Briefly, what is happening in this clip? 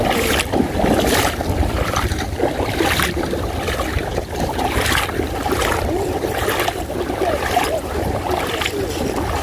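Someone wading through shallow seawater: a steady run of sloshing splashes with each step, over wind buffeting the microphone.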